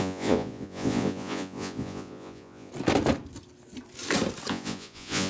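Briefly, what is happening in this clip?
Cardboard case and sealed trading-card boxes being handled: irregular scraping and rustling of cardboard.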